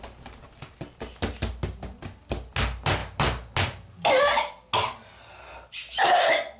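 A boy's voice close to the microphone: a quick run of short, sharp breathy bursts, about five a second and growing louder, then several loud yells in the second half.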